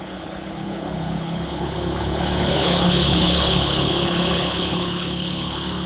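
A motor vehicle drives past on a wet road: its engine and tyre hiss swell to a peak about two and a half to three and a half seconds in, then fade away.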